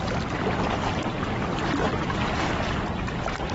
靜浦村, Fengbin Township - Small pier
Sound tide, Small pier, sound of the waves
Zoom H2n MS+XY
Fengbin Township, Hualien County, Taiwan